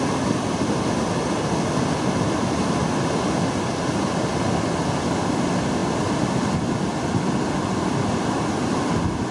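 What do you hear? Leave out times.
A waterfall and the cascading mountain stream below it, water rushing steadily over rocks.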